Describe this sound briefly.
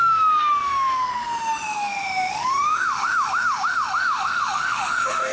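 Emergency sirens of a fire engine and an ambulance, switching between a fast yelp and a slower wail as they pass.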